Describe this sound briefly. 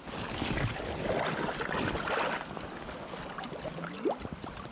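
Water splashing and sloshing in the river shallows as a large Atlantic salmon is beached on the grassy bank, with grass rustling.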